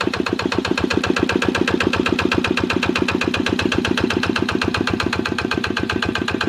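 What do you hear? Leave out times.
1965 Lister LD1 single-cylinder air-cooled diesel engine running steadily with an even beat, fitted with a reconditioned injector.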